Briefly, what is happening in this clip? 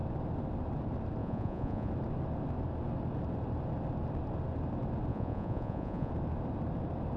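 Steady cabin noise of a vehicle travelling at highway speed: a low, even drone of engine and tyres on the road.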